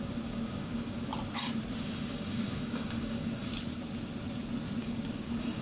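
Restaurant gas wok burner running at full flame under a wok of boiling water: a steady, low rushing noise. A brief, sharper sound cuts through about one and a half seconds in and again about three and a half seconds in.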